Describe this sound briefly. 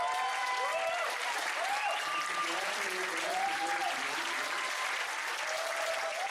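A large audience applauding steadily.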